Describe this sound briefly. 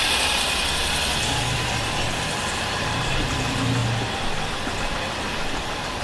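Street traffic at a city intersection: cars and trucks passing and idling.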